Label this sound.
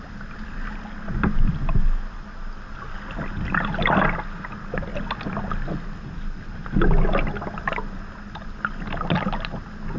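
kayak water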